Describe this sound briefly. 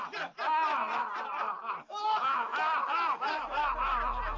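A group of men and a woman laughing hard together, several voices overlapping.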